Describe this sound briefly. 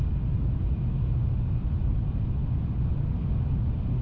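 Low, steady running rumble of an N700-series Shinkansen bullet train, heard from inside the passenger cabin.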